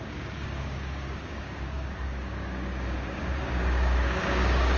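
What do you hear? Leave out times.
Road traffic passing: vehicles go by over a steady traffic noise.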